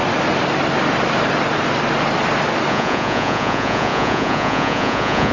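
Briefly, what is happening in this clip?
Lifted truck driving through deep floodwater: its engine running under a steady rush of water washing around the tyres, with wind on the microphone.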